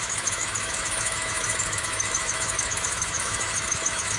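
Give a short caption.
Electric drill motor running, spinning the wooden frame of a homemade bucket honey extractor, with a high squealing whine.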